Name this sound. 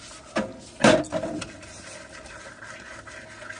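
dishes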